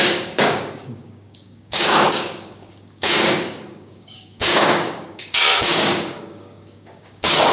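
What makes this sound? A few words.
airsoft pistol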